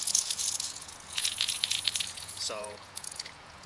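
Hard-plastic topwater walking-bait lures shaken by hand, their internal rattles clicking rapidly in two bursts. Two lures with distinctly different rattle sounds are being compared.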